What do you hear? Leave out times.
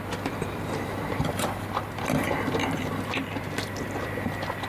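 A person eating chicken and rice.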